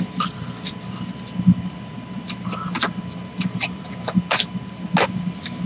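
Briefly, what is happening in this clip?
Trading cards and plastic card holders handled and set down on a table: scattered faint clicks and taps.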